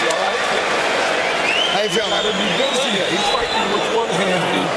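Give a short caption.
Boxing arena crowd applauding and cheering as a round ends: a steady mass of clapping and voices, with scattered shouts rising above it.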